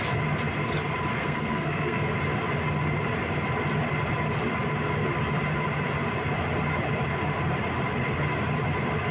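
Steady mechanical hum with an even whoosh underneath and a few faint clicks at the start, typical of a fan or appliance running in a room.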